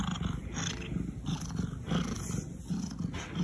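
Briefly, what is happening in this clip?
Domestic cat purring steadily while being scratched under the chin and on the cheeks.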